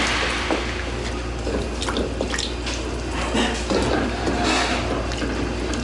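Wooden spatula stirring chicken pieces in thin broth in a metal wok: wet squishing and sloshing with scattered light knocks and scrapes against the pan.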